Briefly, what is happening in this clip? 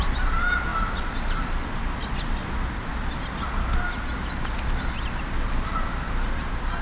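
Geese honking off and on in short, scattered calls, over a steady low rumble.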